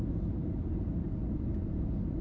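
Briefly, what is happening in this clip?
Cabin noise of an IndiGo twin-jet airliner descending on approach, heard from a window seat beside the engine: a steady deep rumble of engine and rushing air, with a faint steady hum over it.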